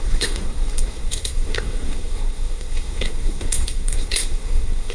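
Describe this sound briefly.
Lock pick working the pins inside a small brass desk lock cylinder held under tension: faint, irregular clicks and ticks.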